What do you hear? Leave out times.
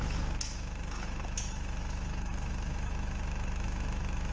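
Drain-jetting machine's engine running steadily.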